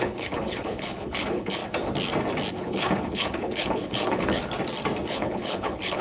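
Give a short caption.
Hand ratchet wrench clicking in a steady, rapid run of sharp clicks as it is swung back and forth, running a bumper-bracket bolt in by hand.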